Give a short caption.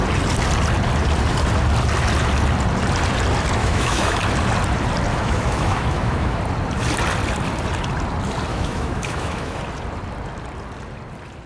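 Steady roar of a Boeing 747 freighter's four jet engines passing low on its landing approach, mixed with wind gusting on the microphone.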